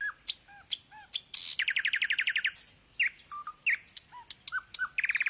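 Birds chirping: short sliding whistled calls, broken by two fast trills, one about two seconds in and one near the end.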